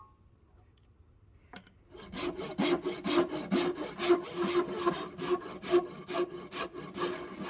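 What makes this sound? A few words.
hand tool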